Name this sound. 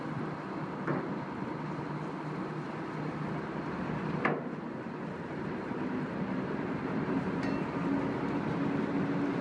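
tugboat engine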